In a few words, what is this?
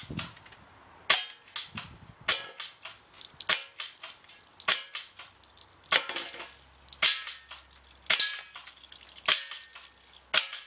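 BB gun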